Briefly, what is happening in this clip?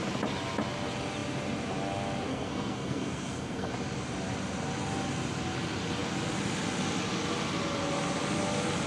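A steady engine drone runs throughout.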